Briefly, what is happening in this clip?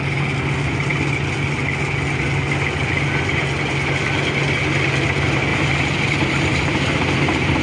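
Javatech rice combine harvester running steadily while it cuts and takes in standing rice: a constant engine drone with a steady mechanical hiss over it.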